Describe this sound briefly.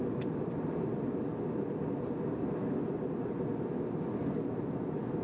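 Steady in-flight cabin noise of an Airbus A320 during descent: an even, unchanging rush heard from a window seat.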